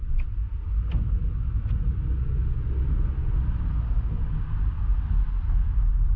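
Low, steady rumble of a car driving, picked up by a dashboard camera inside the car. It rises sharply at the start as the car pulls away from a stop and moves through an intersection. A few light clicks are heard.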